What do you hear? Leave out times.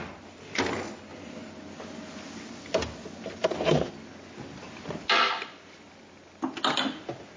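A series of knocks and clunks from a refrigerator and a wooden kitchen cupboard being opened and handled.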